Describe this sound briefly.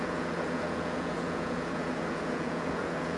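Steady mechanical hum with a low drone and a hiss over it, unchanging.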